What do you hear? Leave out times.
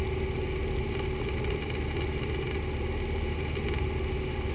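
Four-cylinder Lycoming engine and propeller of a 1974 Cessna 172 droning steadily in flight, heard from inside the cabin.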